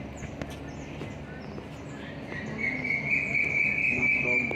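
A high, steady insect trill starts about halfway through and lasts about two and a half seconds, over scattered faint high bird chirps.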